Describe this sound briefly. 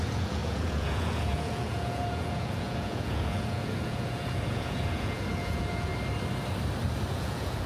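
Street traffic: a steady low rumble of vehicle engines and tyres.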